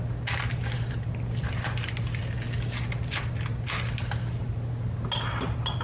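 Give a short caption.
Metal spoon clinking and tapping against a glass spice jar and a metal sheet pan: scattered light clinks and clicks.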